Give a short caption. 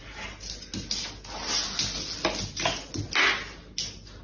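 A small black-and-white dog moving about on a tiled floor: scattered light taps and clicks.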